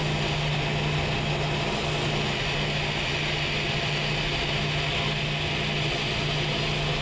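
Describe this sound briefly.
Handheld gas torch burning steadily as it heats the copper-to-brass joint of a ball valve for sweat soldering, with a steady low hum underneath.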